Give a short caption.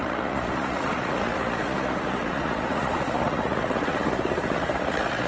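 Mi-8 helicopters running their turbines and main rotors at close range, one lifting off and hovering in blown snow. The sound is a steady, loud engine and rotor noise with a faint high turbine whine.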